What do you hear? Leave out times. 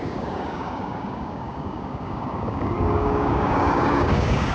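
Road traffic on a highway.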